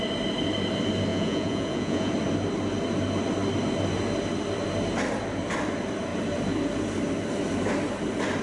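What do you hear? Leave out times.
Madrid Metro trains in an underground station: one pulls out with its traction motors whining steadily higher in pitch. After a cut, another runs in along the platform.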